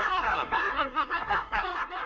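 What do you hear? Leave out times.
A group of young men laughing loudly together, many voices overlapping.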